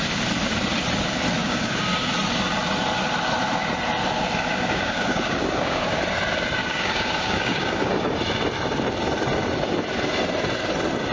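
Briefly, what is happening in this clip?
Eurocopter EC130 B4 helicopter taking off and flying overhead: its single turboshaft engine and Fenestron tail rotor whine over the rotor noise, loud and steady.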